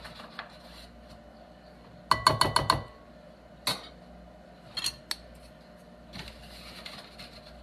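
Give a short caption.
Flour being measured into a ceramic mixing bowl.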